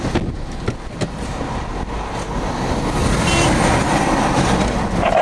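Steady car cabin noise from the engine and road, with a few light knocks from the camera being handled. The noise swells slightly about three and a half seconds in.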